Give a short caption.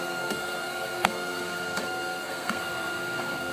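Makerbot Thing-o-Matic 3D printer running a print: its motors give a steady whine of several held tones.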